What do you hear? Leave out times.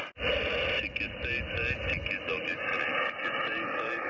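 Ham radio transceiver's speaker playing single-sideband receive audio: static hiss with faint, garbled voices of distant stations.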